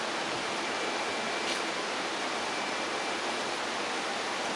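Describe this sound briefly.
Steady, even rushing noise with a few faint, sharp clicks scattered through it.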